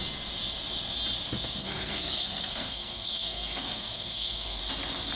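Steady high-pitched chorus of insects such as crickets, trilling without a break, with a few faint clicks.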